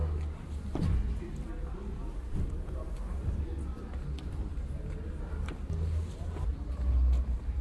kirchenbesucher auf platz vor kircheen eingang nach der sonntagsmesse im frühjahr 07
soundmap nrw: social ambiences/ listen to the people - in & outdoor nearfield recording